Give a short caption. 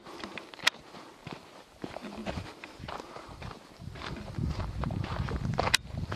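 A hiker's footsteps on a trail, one step after another.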